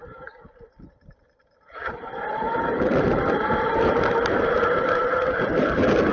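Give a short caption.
Electric bike setting off on a wet road.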